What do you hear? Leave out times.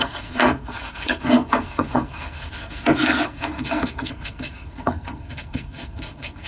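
Cloth rubbing Danish oil into the wooden handle of a sliding bevel gauge: on-and-off scratchy rubbing and rustling. A few sharp knocks break in.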